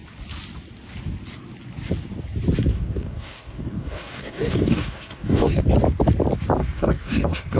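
Wind buffeting a phone microphone, with handling noise as the phone is swung about: an uneven low rumble that gets louder and choppier near the end.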